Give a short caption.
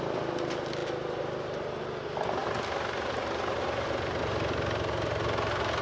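Truck-mounted Bruks 1006 ST wood chipper running loud under its separate 720 hp engine, chipping forest slash.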